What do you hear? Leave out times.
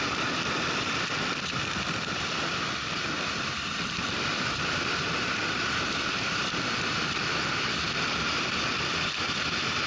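Onboard sound of a motorcycle cruising at highway speed, around 80 to 100 km/h: a steady engine drone mixed with wind rush.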